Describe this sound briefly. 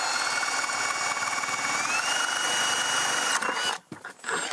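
Cordless drill with a half-inch spade bit boring through the rim of a plastic 5-gallon bucket.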